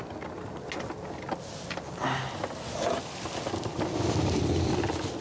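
Low vehicle engine rumble that swells and eases near the end, with scattered footsteps and light knocks.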